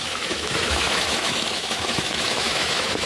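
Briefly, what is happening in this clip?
Water gushing steadily out of a tipped blue plastic drum as it is emptied together with a mass of live stinging catfish (shing) fry.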